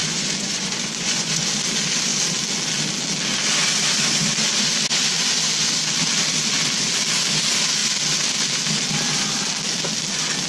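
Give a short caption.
Fried rice with chicken and vegetables sizzling on a Blackstone flat-top griddle's hot steel plate, with metal spatulas scraping and clacking against the plate as the rice is turned and chopped.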